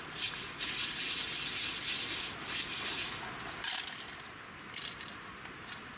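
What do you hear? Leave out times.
Wood fire crackling with scattered sharp pops, along with clinks and rattles of cookware being handled.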